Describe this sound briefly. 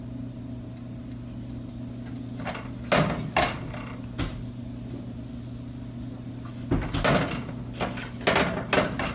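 Silicone spatula knocking and scraping against the cookware in about five short bursts of clicks and knocks as sauced chicken pieces are spooned onto a dish of rice and vegetables, over a steady low hum.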